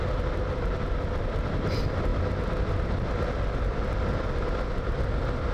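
Motorcycle riding at a steady speed through a road tunnel: a loud, steady rush of wind and road rumble with a constant engine hum, with traffic noise echoing off the tunnel walls.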